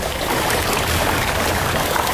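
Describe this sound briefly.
River water rushing and sloshing around a person wading waist-deep against a strong current, a steady noise.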